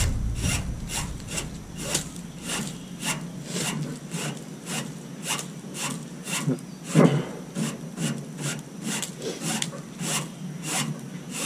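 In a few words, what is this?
brush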